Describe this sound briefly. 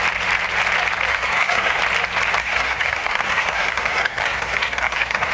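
A large audience applauding, the dense, even clatter of many hands clapping at a steady level, with a steady low hum underneath.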